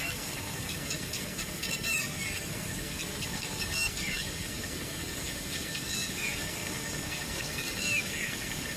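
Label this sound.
bird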